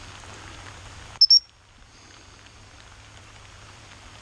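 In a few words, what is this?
dog whistle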